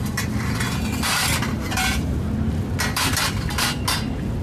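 Thin plastic bag crinkling and rustling in short, irregular bursts as it is handled, over a low background hum.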